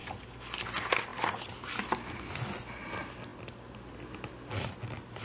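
Paper rustling and crackling as a picture-book page is turned and pressed flat by hand, in a run of irregular rustles with a few sharper ticks.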